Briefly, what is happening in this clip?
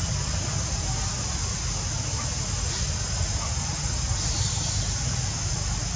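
Insects trilling in a steady, high-pitched, unbroken drone, over a low background rumble.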